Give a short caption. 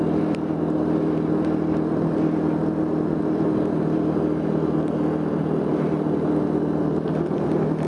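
Motorcycle engine running at a steady speed while riding along a road, with wind and road noise.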